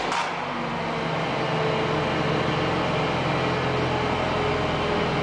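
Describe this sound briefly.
Steady machinery drone with several whining tones, from an overhead crane hoist lifting a half of a ball mill bull gear.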